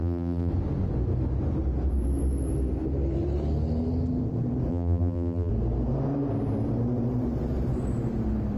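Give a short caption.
Several Nissan R35 GT-Rs, each with a twin-turbo V6 engine, pulling away and passing one after another. Each engine revs up and falls back several times as it drives by.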